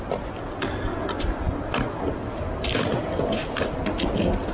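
A trekking pole jabbing at and breaking the edge of thin shelf ice on a frozen river: a dozen or so sharp, separate strikes, the loudest about one and a half and two and a half seconds in.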